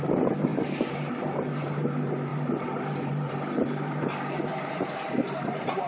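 Motor of a Nitro fish-and-ski boat running steadily at cruising speed, with wind buffeting the microphone.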